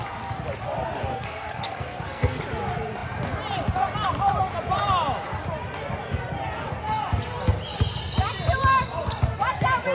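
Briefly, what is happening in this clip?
Basketball bouncing on a hardwood gym court during game play, with players and spectators calling out.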